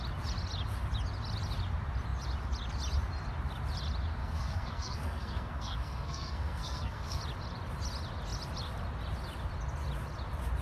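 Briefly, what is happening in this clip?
A dense chorus of many small birds chirping, their short high calls overlapping without a break, over a steady low rumble.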